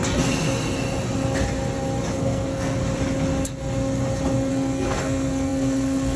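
Steady drone of industrial machinery with a constant electrical hum, and a single sharp click about three and a half seconds in.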